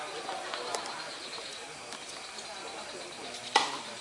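A tennis ball struck by a racket, one sharp loud pop shortly before the end, over a background of voices chattering; a fainter click about a second in.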